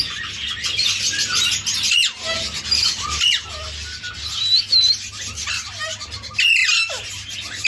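Alexandrine parakeet screeching loudly, several sharp calls that drop in pitch, with raspy chatter and a couple of short whistles between them: contact calling for an absent owner, which the owner takes as the bird shouting angrily for 'papa'.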